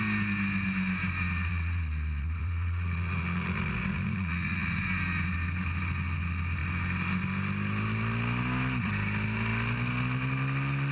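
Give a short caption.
190cc single-cylinder pit bike engine heard from a camera on the bike while riding hard on track. Its revs rise and fall over and over, with several quick drops in pitch.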